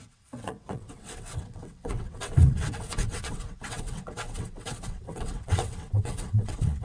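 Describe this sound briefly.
A hand tool turning the adjustment screw on a sliding wardrobe door's bottom roller, setting the door's height to close its gap against the frame. A few clicks and a knock.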